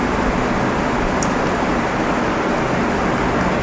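Steady faint hiss of background noise from the recording, room tone with no distinct event.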